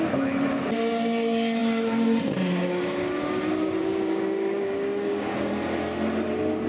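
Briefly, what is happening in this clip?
High-performance supercar engines running hard on a race circuit.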